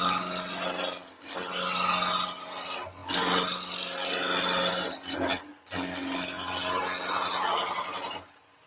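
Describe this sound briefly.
A turning tool cutting a long wooden spindle spinning on a wood lathe: a run of scraping cutting passes with short pauses between them, over the lathe's steady hum.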